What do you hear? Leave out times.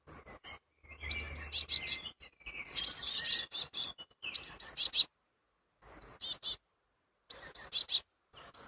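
Blue tit chicks calling from the nest box.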